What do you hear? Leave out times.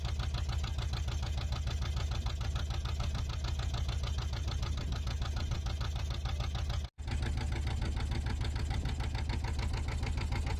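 An engine running steadily and loudly at a fast, even beat, with heavy low rumble.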